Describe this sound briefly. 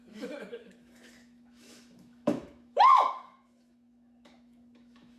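A laugh.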